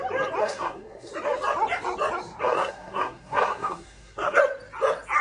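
Many shelter dogs barking and yipping at once, a steady chorus of short, overlapping barks.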